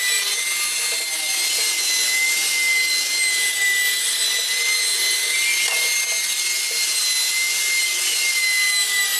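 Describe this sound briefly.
Handheld trim router running while it cuts along the edges of 9 mm MDF strips: a steady high whine over a hiss of cutting.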